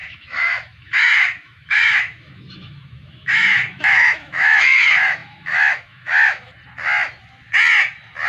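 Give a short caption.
Birds calling over and over.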